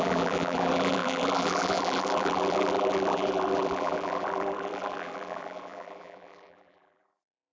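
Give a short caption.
Several drift cars, including a Nissan Silvia, with their engines revving hard and their pitch rising and falling as they slide through a corner.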